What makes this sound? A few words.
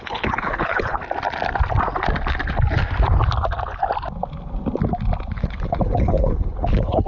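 water splashing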